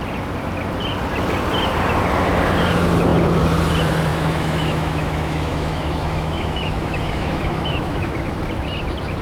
墾丁路, Hengchun Township - on the coast
On the coast, Sound of the waves, Birds sound, traffic sound
Zoom H2n MS+XY
Hengchun Township, Pingtung County, Taiwan, 23 April, ~06:00